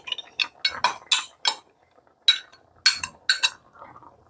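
Metal spoon clinking and scraping against a glass measuring cup and a stainless steel pot as frozen mixed vegetables are scraped in and stirred: a quick, irregular series of sharp clinks, with a short pause about two seconds in.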